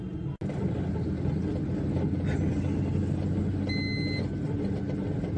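Tata Ace mini truck's engine running and road rumble heard inside the cab while driving. The sound drops out for an instant just after the start, and a short high beep sounds about four seconds in.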